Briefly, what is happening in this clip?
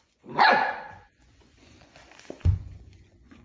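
Portuguese Water Dog puppy barking in bursts.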